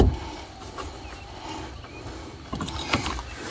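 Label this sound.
ratchet wrench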